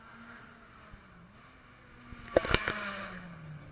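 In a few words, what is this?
rally car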